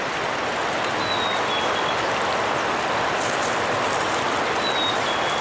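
Steady rushing of a shallow rocky creek, even and unbroken. Two brief thin high whistles sound over it, one early and one near the end.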